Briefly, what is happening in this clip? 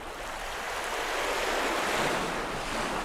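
Small ocean waves gently lapping at a sandy shore.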